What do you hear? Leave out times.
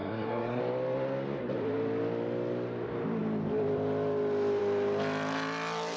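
Hill-climb race car engine accelerating hard uphill toward the listener.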